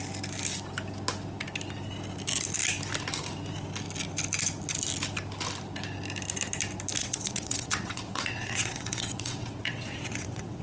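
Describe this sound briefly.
Knife shaving a dry, crisp bar of soap with a green-varnished coat.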